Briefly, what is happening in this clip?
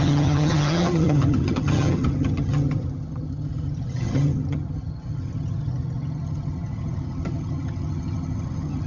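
Jeep Cherokee XJ engine being revved hard in the mud, its pitch rising and falling over and over.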